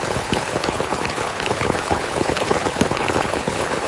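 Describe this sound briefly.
Heavy rain falling steadily: a dense, even hiss with many separate drop hits.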